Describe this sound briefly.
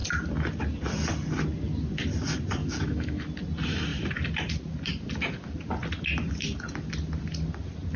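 A person chewing and biting food close to the microphone: irregular wet mouth clicks and smacks, with a few sharper louder clicks, over a low steady hum.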